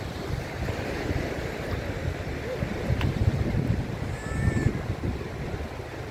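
Small surf washing in over shallow water at the shoreline, a steady rushing hiss, with wind rumbling on the microphone.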